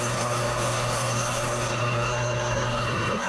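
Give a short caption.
Metal lathe running steadily, motor hum and spindle noise.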